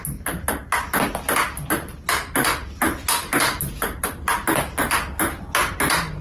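Table tennis rally: the celluloid-type ball clicking off the bats and bouncing on the table in a steady run of about three hits a second. The player's bat is faced with Xiom Omega VII China Guang, a hard 55-degree tacky rubber.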